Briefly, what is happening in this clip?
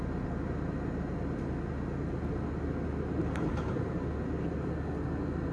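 Engine of a municipal city bus running steadily with road and tyre noise, heard from inside the moving bus, with a couple of faint clicks or rattles.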